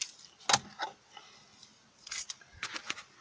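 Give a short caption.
Handling noise in a car's cabin.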